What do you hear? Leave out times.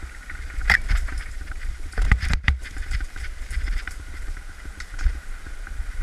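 Mountain bike running fast downhill on a rough dirt trail: steady tyre and wind rumble on the microphone.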